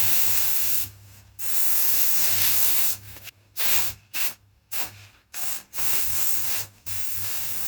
Sound effects > Objects / House appliances
insect repellent spraying
Various sprays of insect repellent from nearly exhaust can at a distance od 10-15 centimeters. The spray is close to the skin and can be used to mimic hairspray, spray paint o similar pressurized or compressed cans.
hair, spraying, air, aerosol, pressure, repellent, spray, hairspray, insect, appliances, paint, can, deodorant, spraycan